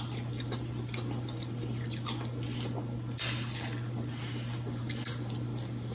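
Close-miked mouth sounds of biting and chewing corn on the cob from a seafood boil: soft wet chewing with a few sharp clicks, over a faint steady low hum.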